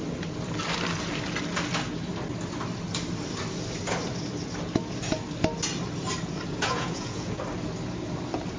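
Kitchen work: scattered sharp clinks and clatters of metal utensils and dishes over a steady background hiss and hum, with a cluster of clinks around the middle and another near the end.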